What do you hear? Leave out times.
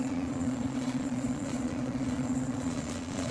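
Diesel engine of a double-decker bus running under way, heard from inside the passenger saloon: a steady drone that rises and falls slightly in pitch, with a few short knocks and rattles from the body.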